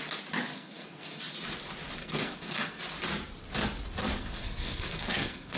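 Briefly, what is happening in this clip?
Clear plastic packing film being pulled and torn off a shrink-wrapped kayak: irregular crinkling and crackling throughout.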